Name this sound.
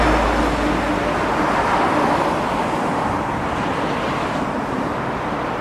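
road traffic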